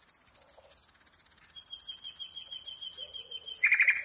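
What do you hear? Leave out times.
Several birds singing in woodland, with short chirps and fast trilled phrases coming one after another.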